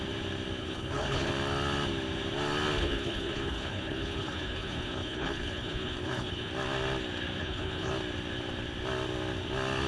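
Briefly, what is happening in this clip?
Motorcycle engine running under way.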